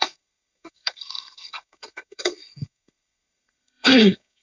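Light scattered clicks and taps of fabric pieces and pins being handled on a cutting mat. Near the end comes a short voiced sound, falling in pitch, which is the loudest thing.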